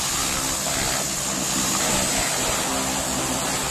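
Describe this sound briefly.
Gas-powered 7000 PSI belt-drive pressure washer with a Honda engine running steadily. Its high-pressure water jet hisses continuously as it blasts paint off the metal frame of a line-striping machine.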